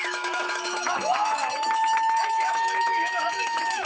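A small group clapping and cheering. About a second in, one voice rises into a long, steady, high whoop that runs over the clapping.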